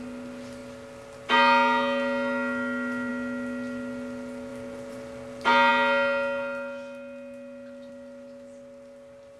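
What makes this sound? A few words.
bell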